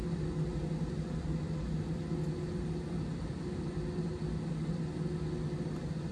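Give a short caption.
Airbus A320 turbofan engines at low taxi thrust heard from inside the cabin: a steady, even hum with a low rumble beneath it as the airliner taxis.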